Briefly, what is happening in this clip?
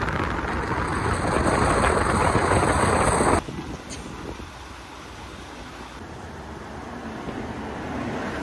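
Wind rushing and buffeting on the microphone over the steady low rumble of a moving vehicle.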